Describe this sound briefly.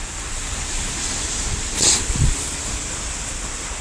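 Steady hiss of rain falling.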